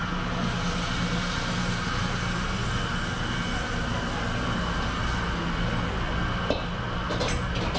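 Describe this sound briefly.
Steady roar and hum of a commercial gas wok range and its extraction, with scattered clatters of a metal ladle against the wok.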